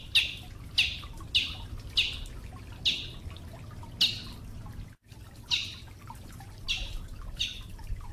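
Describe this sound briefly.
Brazilian tanager (Ramphocelus bresilius) calling.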